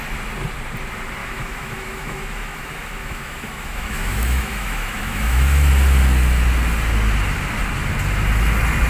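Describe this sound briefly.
Car engine and road noise heard from inside a moving car.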